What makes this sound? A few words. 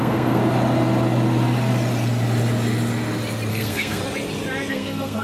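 tram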